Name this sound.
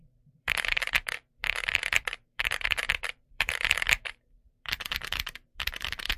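mechanical keyboard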